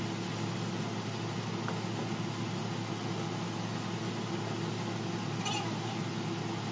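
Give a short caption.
A steady low mechanical hum that does not change, with a few faint clicks and taps scattered through it.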